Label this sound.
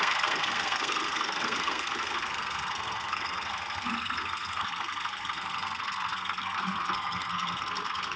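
tractor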